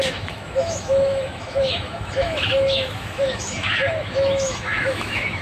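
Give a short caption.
A dove cooing in a steady run of repeated low coos.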